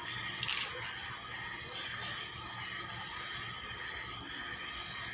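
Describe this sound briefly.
Crickets chirping in a steady, high-pitched chorus.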